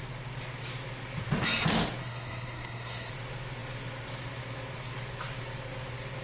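Two or three quick, hard knocks close together about one and a half seconds in, over a steady low hum.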